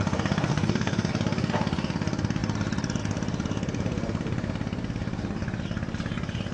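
Long-tail boat engine running steadily with a fast, even chugging pulse, easing slightly toward the end.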